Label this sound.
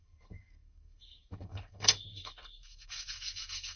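brush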